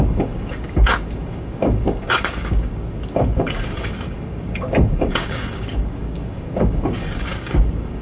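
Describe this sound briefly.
Clutch fluid spurting from the opened bleeder screw on a 1994 Acura Integra's clutch slave cylinder in several short hissing squirts, the line being bled of air, among irregular clicks and knocks.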